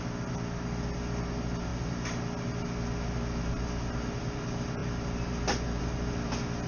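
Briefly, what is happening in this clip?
Steady hum of running machinery with several fixed tones, broken by a few sharp clicks.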